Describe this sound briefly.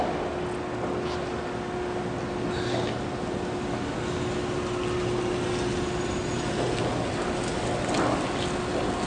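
Steady machine hum with a constant mid-pitched tone over a rumbling background, from the motorized Alley Cat compactor-container delivery system moving the wheeled container.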